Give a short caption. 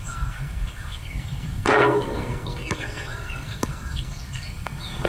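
Birds chirping and warbling, broken by a few sudden knocks that ring briefly.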